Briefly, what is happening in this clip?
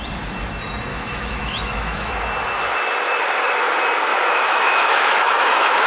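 Fokker 100 airliner's twin Rolls-Royce Tay turbofan engines passing low overhead on landing approach. A broad jet rush swells and fades several times, with a thin engine whine that slowly falls in pitch.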